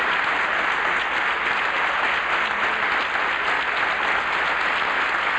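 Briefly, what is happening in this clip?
Large audience giving sustained applause, dense and steady with no pauses.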